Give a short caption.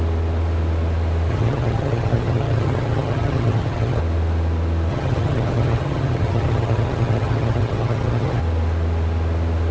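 Cessna 172's four-cylinder piston engine and propeller running at takeoff power, heard from inside the cabin as a loud, steady drone through the takeoff and climb-out.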